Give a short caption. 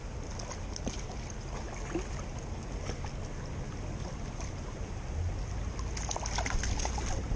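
Shallow creek water running over stones.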